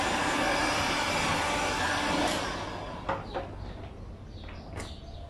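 Black & Decker heat gun blowing steadily as it shrinks plastic film onto a wooden board, then switched off and spinning down about two seconds in. A few light knocks of handling follow.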